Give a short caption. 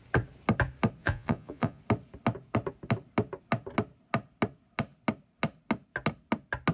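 Hammer driving nails into wooden planks.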